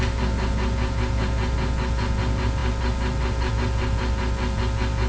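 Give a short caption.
Steady low hum with a quick, even pulsing hiss over it: constant room background noise, with no distinct sound from the cats.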